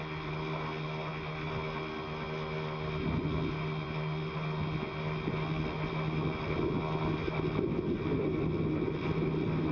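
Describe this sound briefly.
Tricopter's electric motors and propellers running at a steady pitch while it hovers.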